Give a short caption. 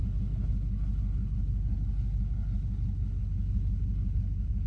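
Clicks and key handling.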